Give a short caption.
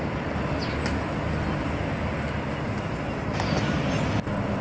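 Suburban diesel multiple-unit train approaching along the track, its engine and rail rumble slowly growing louder, with scattered short clicks and squeaks.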